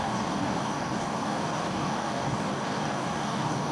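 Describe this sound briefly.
JQ9060 laser cutting machine running steadily as its gantry drives the marking pen across fabric: an even, unbroken machine noise.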